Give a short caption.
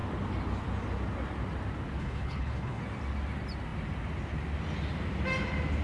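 Steady low rumble of city traffic.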